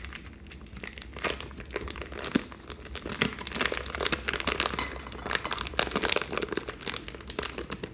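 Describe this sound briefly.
Plastic piping bag crinkling and tearing as hands squeeze and peel it off a rainbow slime filling.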